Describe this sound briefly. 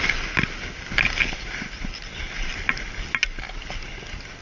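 Skis hissing and scraping over snow, swelling and fading with each turn, with scattered sharp clicks and knocks.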